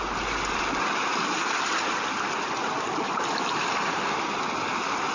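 Steady, soft rush of sea water and waves.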